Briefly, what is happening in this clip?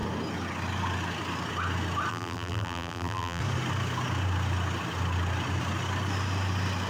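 A motor vehicle engine idling.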